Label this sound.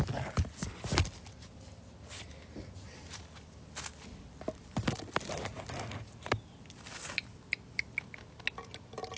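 toy horse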